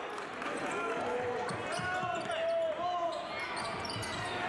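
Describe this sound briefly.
Live game sound in a gym: a basketball bouncing on the hardwood and sneakers squeaking as players run, over constant crowd voices and shouting in the hall.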